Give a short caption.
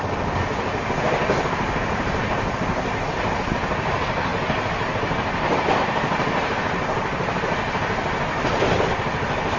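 Indian Railways passenger train running at speed, heard from the side of a moving coach: a steady loud rush of wheel-on-rail noise. Now and then there is a sharper clack as the wheels pass over rail joints.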